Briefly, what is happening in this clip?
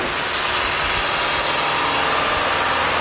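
Diesel engine of a tracked excavator running loudly and steadily, with a few scattered knocks.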